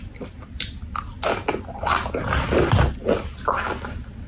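A person chewing nacho cheese Doritos tortilla chips: a run of irregular, crisp crunches.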